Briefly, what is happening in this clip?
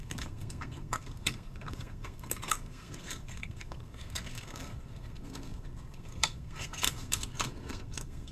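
Scattered small clicks, ticks and light scrapes as an old laced wiring loom is worked by hand out of a Tasma 1002 valve radio's steel chassis, its stiff wires and taped tags catching on components and metal. A faint steady low hum runs underneath.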